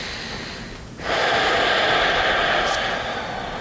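A person breathing deeply and slowly while holding a yoga pose, faint and airy: one breath trails off about half a second in, and after a short pause a longer, louder breath follows and fades out near the end.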